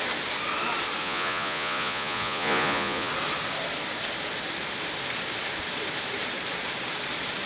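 Steady rushing noise like running water, with a brief louder sound about three seconds in.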